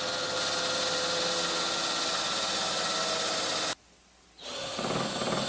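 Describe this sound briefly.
Cordless drill running steadily as a countersink bit bores screw holes into a wooden bun foot.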